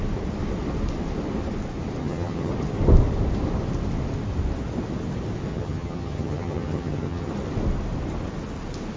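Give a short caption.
Steady rain falling, with thunder.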